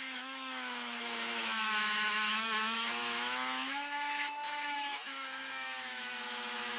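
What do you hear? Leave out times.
Cordless rotary tool running under load, cutting at the metal wire that holds the cape to the resin statue. Its high whine keeps dipping and recovering in pitch as the bit bears in, with a few sharp snaps along the way.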